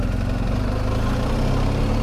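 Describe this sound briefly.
BMW GS boxer-twin motorcycle engine running under way at low road speed, its note rising and falling a little with the throttle. An even hiss of wind and tyre noise lies over the engine.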